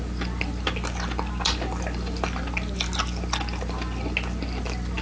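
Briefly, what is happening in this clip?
Close-up mouth sounds of biting and chewing deep-fried, extra-crispy chicken legs: the crispy fried coating crunches in irregular sharp crackles, with chewing in between. A steady low hum runs underneath.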